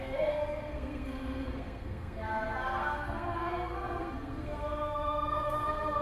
In the gallery, Workers are repairing the door, Artists are repairing his artworks, Sony PCM D50 + Soundman OKM II